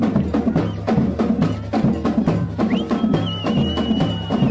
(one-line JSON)
{"title": "Montreal: Parc & Mont Royal (Parc Jeanne Mance) - Parc & Mont Royal (Parc Jeanne Mance)", "date": "2009-05-24 15:00:00", "description": "equipment used: Marantz\nQuebec independence march next to Parc Jeanne Mance, caught me by surprise when recording sounds at the park", "latitude": "45.53", "longitude": "-73.60", "altitude": "79", "timezone": "America/Montreal"}